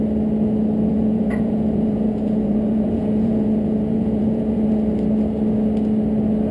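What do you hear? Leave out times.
Steady machine hum with a constant low drone and a fainter tone above it, unchanging throughout.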